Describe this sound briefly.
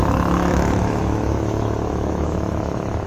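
An engine passing by.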